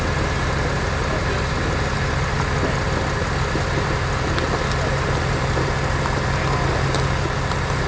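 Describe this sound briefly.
A truck engine running steadily with an even low drone and no change in speed.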